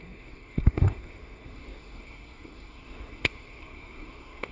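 Water sloshing and knocking against a waterproof action-camera housing at the surface of a pool. There is a cluster of heavy low thumps about a second in and a few sharp clicks later, over a steady rush of falling water.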